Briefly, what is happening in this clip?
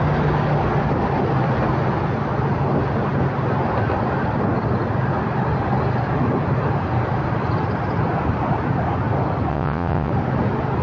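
Motorcycle running in city road traffic, heard from the rider's seat: the bike's engine hum mixed with the steady noise of surrounding cars, motorcycles and a truck.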